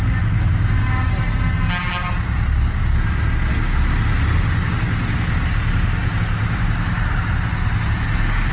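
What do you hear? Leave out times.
A procession of modern diesel tractors, John Deere and New Holland, driving past close by, their engines running steadily. Horns toot several times along the way.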